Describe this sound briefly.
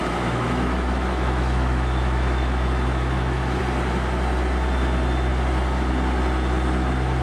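Asphalt paver's diesel engine running steadily with a constant whine.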